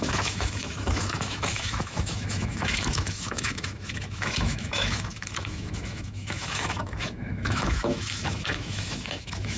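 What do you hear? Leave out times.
Paper leaflets being unfolded and leafed through by hand, rustling and crinkling in short, irregular bursts with a few sharper crackles among them.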